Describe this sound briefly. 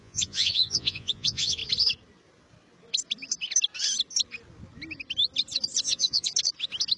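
European goldfinch singing.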